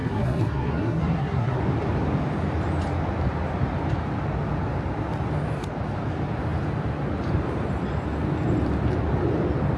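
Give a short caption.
Road traffic: steady engine and tyre noise from passing vehicles, with a low hum of engines.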